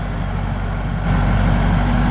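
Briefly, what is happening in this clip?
Massey Ferguson 385 tractor's diesel engine running steadily under load as it pulls a rotavator through flooded mud.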